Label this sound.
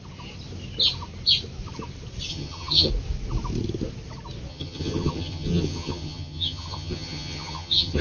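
birds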